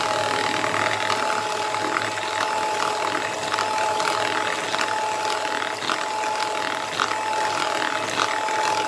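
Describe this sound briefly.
Electric hand mixer running steadily with a whining motor, its wire beaters churning and clicking as they whip ghee with milk in a plastic bowl.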